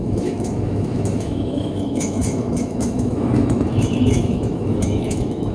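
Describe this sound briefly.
Light, scattered clicks and clinks over a low steady hum, from hands rolling dough into a roll.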